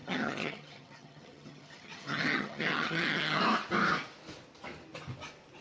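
Dogs growling in play in short bursts, loudest from about two to three and a half seconds in, with a few whimpering notes.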